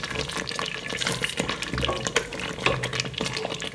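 Wooden spoon stirring a thick, simmering peanut sauce with meat in a stainless steel pot: wet stirring noise with many small, irregular pops and clicks.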